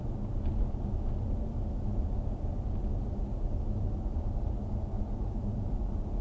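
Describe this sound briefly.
A car driving along a motorway, heard from inside the cabin: a steady low rumble of road and engine noise with a faint steady hum.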